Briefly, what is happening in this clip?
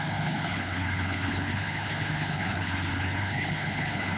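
Mahindra tractor's diesel engine running hard and steadily while trying to pull a heavily loaded soil trolley.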